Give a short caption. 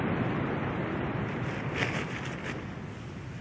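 Wind on the microphone, a steady rushing noise that slowly dies away.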